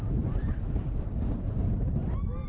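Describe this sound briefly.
Wind buffeting the microphone on a roller coaster in motion, with riders screaming.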